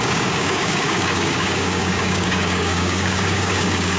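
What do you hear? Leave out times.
Diesel engines of a Kubota rice combine harvester and a small tracked rice carrier running steadily while working the paddy.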